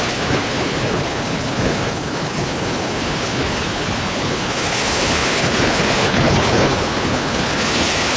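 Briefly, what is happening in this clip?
Sea surf washing onto a sandy beach with wind, a steady rushing noise that swells and eases slowly.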